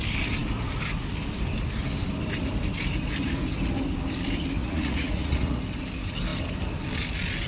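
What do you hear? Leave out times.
Aerosol can of foam coil cleaner hissing as it sprays onto the condenser coil fins in repeated bursts, over a steady low rumble.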